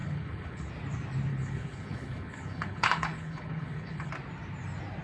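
Outdoor background: a steady low hum with small birds chirping over and over, high and thin. A short clatter comes about two and a half seconds in, with a lighter click near the end.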